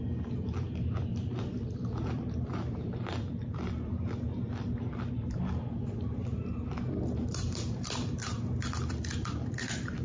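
Close-up mouth sounds of chewing panipuri, soft clicks over a steady low hum, then a run of loud, sharp crunches from crisp puri shells cracking, about seven seconds in, lasting some two seconds.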